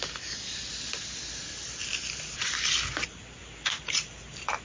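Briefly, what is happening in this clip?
Wide washi tape being peeled off its roll in several stretches of crackly tearing, with sharp clicks and taps as the tape and roll are handled and cut with a craft knife on paper.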